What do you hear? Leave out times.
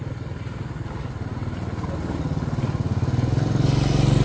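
Small engine running with a steady low hum, growing gradually louder.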